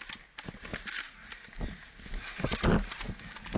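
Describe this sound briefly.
Footsteps and rustling through dry brush and leaves: irregular crackles and clicks.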